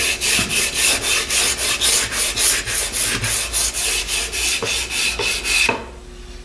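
Sanding block with sandpaper rubbed back and forth along the edge of a pine strip, quick even strokes about five a second, easing the routed chamfer. The sanding stops about six seconds in, and a single short knock follows near the end.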